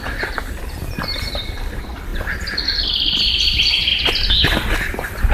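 Songbirds singing in a pine wood: thin high whistled notes, then a fast trill about halfway through. A low rumble and scattered clicks run underneath.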